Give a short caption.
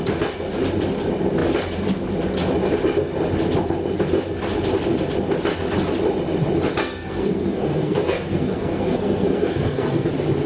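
Railway passenger coach running along the track: a steady rumble from the wheels on the rails, with clicks as the wheels cross rail joints.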